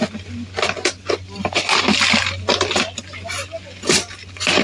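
Clear plastic jar with a green screw lid being handled: a run of sharp clicks and knocks, with a short scraping rustle about two seconds in and a loud click about four seconds in as the lid is pressed shut.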